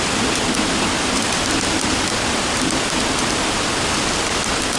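Steady hiss with a few faint, scattered ticks.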